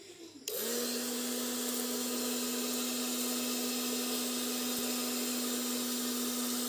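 Small DC motor of a homemade plastic-bottle vacuum cleaner switched on about half a second in. It spins up quickly and runs at a steady hum with an even rush of air through the hose.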